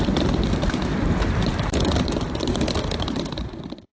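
Outdoor ambience with a low steady rumble and a rapid scatter of small clicks and ticks, fading and then cutting off suddenly at the end.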